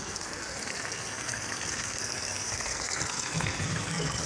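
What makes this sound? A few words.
trickling water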